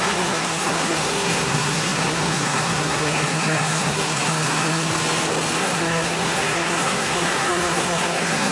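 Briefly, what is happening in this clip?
Polaris two-stroke snowmobile engine running at a steady cruise with track and wind noise, its pitch shifting slightly a few times with the throttle.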